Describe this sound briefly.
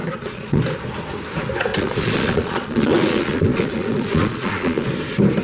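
Small parts being handled and worked at a bench: scattered knocks and taps with rubbing between them.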